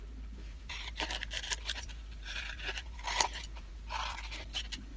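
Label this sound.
scissors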